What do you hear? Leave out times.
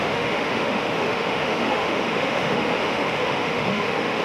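Shallow river rapids: fast water rushing and churning over boulders. It makes a steady, even rush with no breaks.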